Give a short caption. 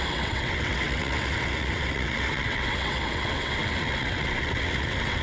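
Sportfishing boat running under way at trolling speed: steady drone of the engines with water rushing along the hull.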